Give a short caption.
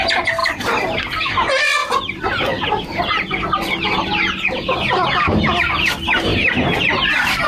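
A flock of young Aseel chickens calling while they feed.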